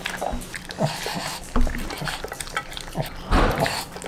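A dog eating soft food fast from a stainless steel bowl: wet chewing and licking with many small clicks. There are two louder noisy bursts, about two seconds in and at about three and a half seconds.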